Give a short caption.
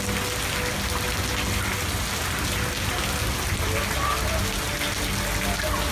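Heavy rain falling steadily, with countless drops striking close by.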